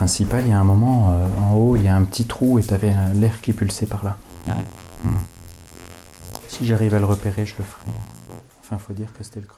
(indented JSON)
{
  "title": "Saint-Martin Le Vinoux, France - Cement mine",
  "date": "2017-03-26 10:15:00",
  "description": "We are exploring an underground cement mine. Especially, we are trying to reach an upper level, using a dangerous chimney. Small cements rocks are falling from everywhere.",
  "latitude": "45.20",
  "longitude": "5.72",
  "altitude": "311",
  "timezone": "Europe/Paris"
}